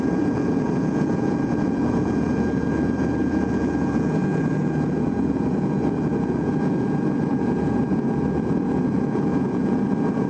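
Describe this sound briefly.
Cabin sound of a NAMC YS-11's Rolls-Royce Dart turboprop engines at takeoff power: a loud, steady roar with a steady whine.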